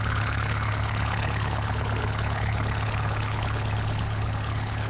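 Car engine idling steadily and sounding rough, a sign of worn parts inside the engine; the mechanic suspects worn valve shims and a need for a top overhaul.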